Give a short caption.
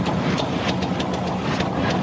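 A machine running steadily, with rapid, closely spaced mechanical strokes in an even rhythm.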